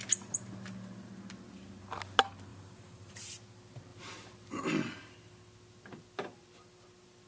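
Handling noise of a Marlin 1895 lever-action rifle being moved and set down on a workbench: a few small metallic clicks, then a sharp knock as it meets the bench, followed by softer scattered clicks and brief rustles.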